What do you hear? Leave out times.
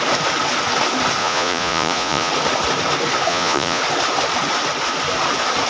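Steady rushing of water flowing along a concrete irrigation canal, with a thin steady tone above it.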